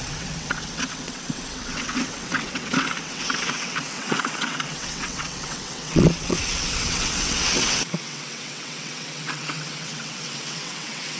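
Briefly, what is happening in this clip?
Garden hose spray nozzle spraying water onto live crawdads in a plastic basket, a steady hiss of spray with water splashing and dripping as the crawdads are rinsed clean of mud.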